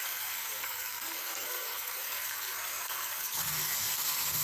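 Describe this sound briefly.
Raw meat pieces sizzling in hot oil in a nonstick frying pan, a steady hiss.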